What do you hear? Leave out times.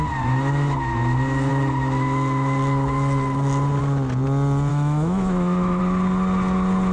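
Mazda RX-7's 13B rotary engine revving up and down hard under throttle.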